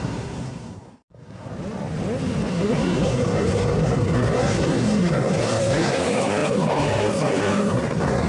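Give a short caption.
A column of many motorcycles riding past close by, their engines running together and revving up and down.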